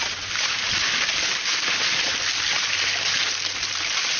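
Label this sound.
rustling brush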